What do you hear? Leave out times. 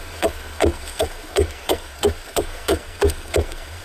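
Hatchet chopping and shaving a wooden stake on a stump.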